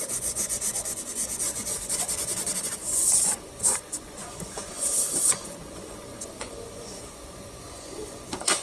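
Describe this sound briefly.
Graphite pencil shading on drawing paper: a scratchy rubbing in quick back-and-forth strokes, with a few louder swipes.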